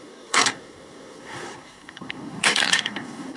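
Hard plastic LEGO pieces clicking and clattering as they are handled and moved: one sharp click about half a second in and a quick cluster of clicks near the end, over a faint steady hum.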